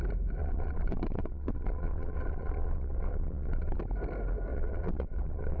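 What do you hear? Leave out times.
Heavy wind noise on the microphone of a camera riding on a moving bicycle, a steady deep rumble, with frequent short clicks and rattles as the camera jolts over the road surface.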